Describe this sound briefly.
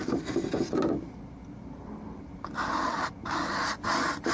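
A flat bristle paintbrush scrubbing paint onto stretched canvas.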